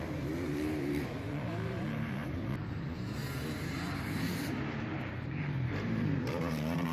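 Enduro motorcycle engines revving hard, their pitch rising and falling over and over as riders power through the dirt test track.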